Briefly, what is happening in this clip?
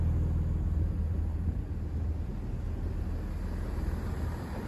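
Great Western Railway Turbo diesel multiple unit pulling into the platform, its underfloor diesel engines running with a steady low drone under wheel and rail noise.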